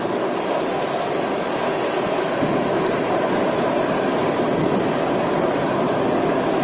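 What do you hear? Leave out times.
BNSF coal train's hopper cars rolling past: a steady rumble and clatter of steel wheels on the rails.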